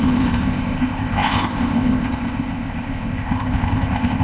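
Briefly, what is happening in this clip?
Chevrolet Camaro SS V8 engine running with the exhaust rising and falling in level as it is revved and pulls away.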